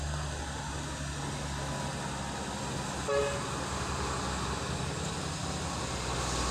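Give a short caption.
Steady heavy-machinery rumble of a stone-crushing plant and its conveyors.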